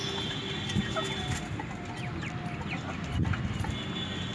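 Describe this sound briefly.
Desi golden Misri hens clucking in short, scattered calls.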